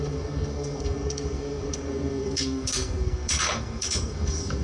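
Wooden pestle working papaya salad in a clay mortar: several sharp knocks and clatters in a quick run past the middle, over a steady low hum.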